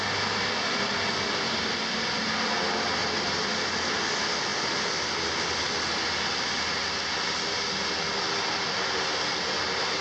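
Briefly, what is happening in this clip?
Sita Air Dornier 228's two turboprop engines running as it taxis and turns on the apron. A steady high whine sits over a droning, slightly wavering propeller hum.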